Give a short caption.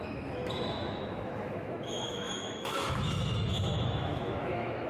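Badminton rally on a wooden indoor court in a large echoing hall: sharp racket hits on the shuttlecock, short high squeaks of shoes on the floor, and footfalls.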